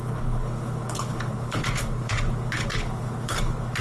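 Computer keyboard being typed: a handful of faint, separate keystrokes, starting about a second in.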